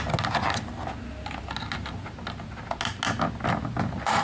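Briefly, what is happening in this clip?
Irregular small clicks and crinkles of a clear plastic packaging tray and plastic toy figure being handled as rubber bands holding the figure are worked off.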